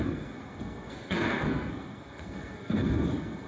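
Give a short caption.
Repeated box jumps onto a wooden plyo box.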